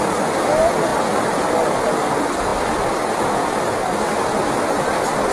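Steady rush of whitewater rapids on a large river, the Vuormankoski rapids of the Iijoki.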